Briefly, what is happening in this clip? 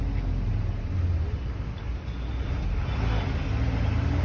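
Bus engine and road noise heard from inside the moving bus, a steady low rumble.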